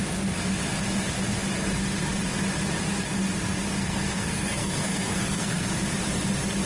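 Narrow-gauge steam locomotive standing with steam up: a steady hiss of steam over a low, even hum. The hiss grows a little stronger about halfway through.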